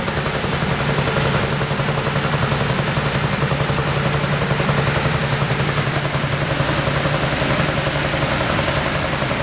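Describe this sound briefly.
Water rushing steadily through the gates of an irrigation canal drop structure.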